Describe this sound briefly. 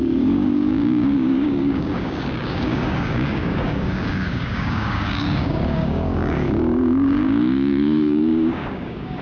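Motocross bike engine run hard, its revs repeatedly climbing and falling with throttle and gear changes.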